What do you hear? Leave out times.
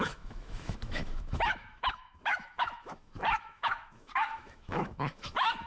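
Shetland sheepdog play-barking loudly at a lint roller.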